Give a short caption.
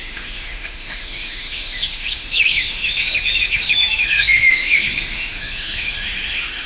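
A dense chorus of many birds chirping and trilling.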